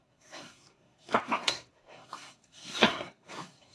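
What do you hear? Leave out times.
Pages of a thick book being leafed through and handled: about six short, soft, irregular rustles.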